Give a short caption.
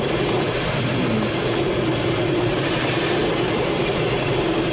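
Steady rush of air streaming around the canopy, heard inside the cockpit of a Grob Astir glider in flight.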